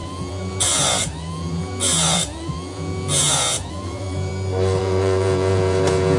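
Electric chainsaw chain grinder sharpening a dull chain: the abrasive wheel is brought down on the teeth in four short, harsh grinding strokes about a second apart, throwing sparks. From about four seconds in, the wheel's motor runs steadily with no grinding while the chain is set for the next tooth.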